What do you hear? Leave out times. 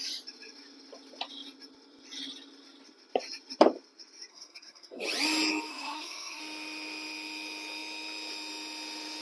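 A few handling knocks and clicks.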